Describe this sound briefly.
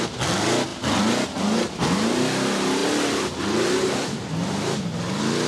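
Rock racing buggy's engine revving hard in repeated bursts under load on a steep rock climb.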